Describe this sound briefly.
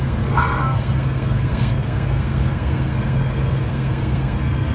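Steady low drone of a semi truck's engine and road noise, heard from inside the cab while cruising at highway speed.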